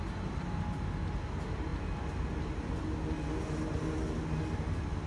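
Diesel locomotive of the State Railway of Thailand running as it approaches slowly with its train, a steady low engine rumble. A droning engine note joins in about one and a half seconds in.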